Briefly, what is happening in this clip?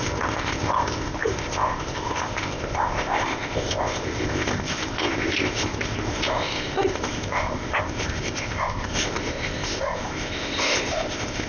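One-week-old rough collie puppies suckling at their mother: a busy run of wet sucking and smacking clicks, with short high squeaks from the pups now and then.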